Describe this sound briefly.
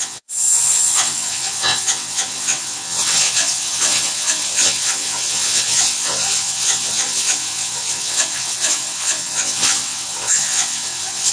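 Bitter melon and onion stir-frying in a nonstick pan: a steady sizzle with the clicks and scrapes of wooden spatulas tossing the food.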